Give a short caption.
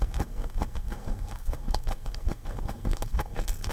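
Close-miked chewing of a thick sandwich cookie with the mouth closed: a quick, uneven run of small wet clicks and soft crunches over a steady low rumble.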